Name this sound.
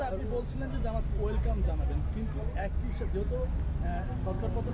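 road traffic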